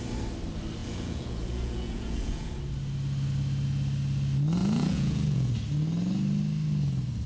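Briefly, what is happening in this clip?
Nissan GT-R R35's twin-turbo V6 running at low revs as the car pulls slowly away in traffic, its note rising and falling. In the later part, another car's engine idles steadily and is blipped several times, the revs sweeping up and dropping back.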